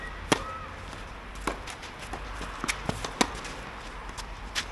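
Tennis ball struck by rackets and bouncing on the court during a rally: a series of sharp pops at uneven intervals, the loudest about half a second in.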